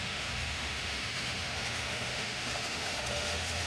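Model steam locomotive pulling a train of hopper cars along layout track: a steady running rumble and hiss that grows a little louder as the engine comes close near the end.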